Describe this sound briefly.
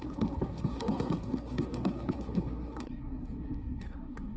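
Cake batter being beaten by hand in a plastic bowl.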